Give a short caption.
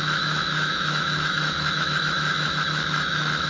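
Electric motor and propeller of an FPV aircraft running at a steady throttle, heard from the onboard camera: a constant hum with a thin high whine.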